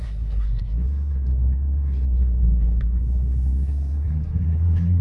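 Mitsubishi Lancer Evolution X's turbocharged four-cylinder engine heard from inside the cabin as the car pulls away: a low rumble that gets louder about a second in and rises gently in pitch as it accelerates.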